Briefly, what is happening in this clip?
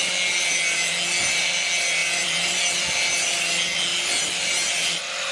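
Handheld angle grinder's abrasive disc grinding a steel machete blade.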